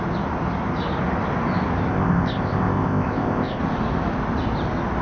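A small bird chirping over and over outdoors, short high chirps coming about once or twice a second over a steady background rush. A few faint clicks near the end.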